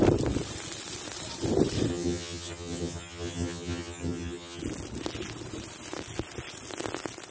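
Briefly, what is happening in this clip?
Dry Christmas tree burning: the needles and twigs crackle and hiss steadily, a dense patter like rain. A few low rumbling gusts swell in.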